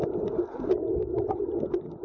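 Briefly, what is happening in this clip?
Muffled underwater sound recorded through a camera under water.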